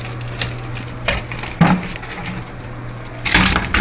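Metal hand tools knocking and clattering against each other and the tile floor as they are picked up and handled: a few separate knocks, a loud one about two seconds in and a loud cluster near the end, over a steady low hum.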